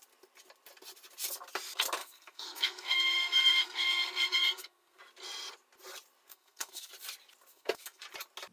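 Cricut Maker cutting machine drawing a loaded cutting mat in, a motor whine in short repeated pulses for about two seconds starting about two and a half seconds in, with a brief second whine soon after. Clicks and rustling from handling the mat and the heat-transfer vinyl sheets run around it.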